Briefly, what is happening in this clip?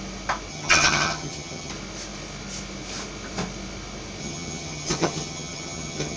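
Steady low hum of a window air conditioner, with scattered clinks and knocks of dishes and utensils being handled.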